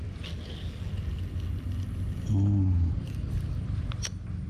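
A motor engine running steadily in the background, a low hum. A short vocal sound comes about two and a half seconds in, and a single sharp click comes near the end.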